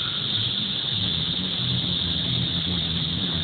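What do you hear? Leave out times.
A steady, high-pitched insect trill, with a faint low hum that comes and goes underneath.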